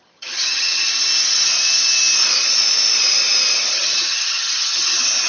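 Power drill running steadily with a high whine, starting about half a second in and holding for about five seconds, drilling a pilot hole into the wooden frame.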